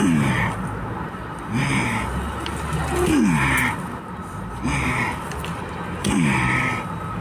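Pickaxe striking earth three times, about three seconds apart, each blow followed by a falling grunt from the man swinging it, with heavy breaths between the strokes.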